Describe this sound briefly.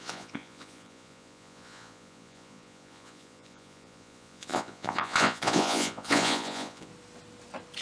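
Unboxing handling noise: plastic packaging crinkling and tearing in irregular bursts, with small clicks and taps of accessories being picked up and set down.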